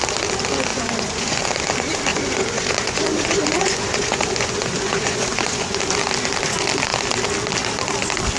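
Rain falling, with irregular sharp ticks of drops landing close by, coming more often in the second half.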